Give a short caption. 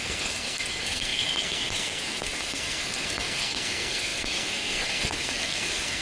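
Heavy monsoon rain falling steadily.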